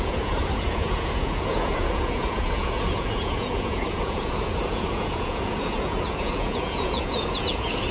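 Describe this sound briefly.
Small birds chirping, many short high calls scattered throughout, over a steady low rumble of outdoor background noise.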